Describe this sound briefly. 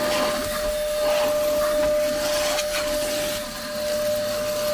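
iwoly C150 cordless stick vacuum running steadily with a constant whine over the rush of its suction as it cleans a car interior, with a few short knocks along the way.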